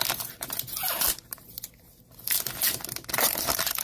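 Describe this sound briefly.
Foil wrapper of a 2020-21 NBA Hoops trading-card pack being torn open and crinkled by hand, in irregular bursts of tearing and crackling.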